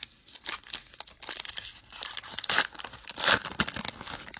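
A baseball card pack's foil wrapper being torn open and crinkled by hand, with a run of crackling tears that is loudest a little before the end and then stops.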